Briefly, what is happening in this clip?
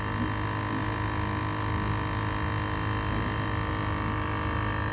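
An engine running steadily at an even pitch, a constant hum with no revving.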